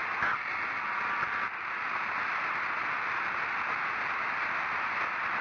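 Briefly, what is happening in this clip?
Steady radio static hiss on an open air-to-ground communication channel with no voice on it, typical of a weak or intermittent signal from the orbiting shuttle.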